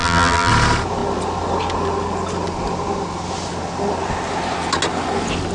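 Boat's outboard motor running steadily, then dropping away sharply about a second in, leaving a faint low hum. Two short knocks come near the end.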